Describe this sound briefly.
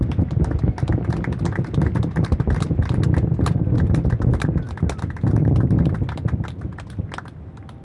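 A fireworks finale: a rapid, near-continuous barrage of shell bursts, heard from far off as a dense run of deep booms.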